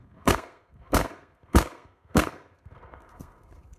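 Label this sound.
pistol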